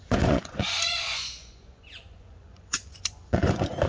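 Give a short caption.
Hand tools clicking and knocking as they are handled and set down on a cardboard box.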